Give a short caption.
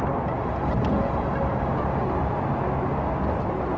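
Nissan Skyline R33 GTR's RB26DETT twin-turbo straight-six running while driving, under a steady rush of road and wind noise.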